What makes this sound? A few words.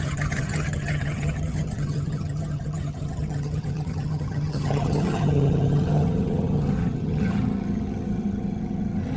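marine engine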